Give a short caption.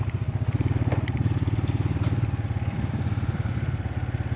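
Motorcycle engine running steadily while being ridden at low speed, a constant low drone.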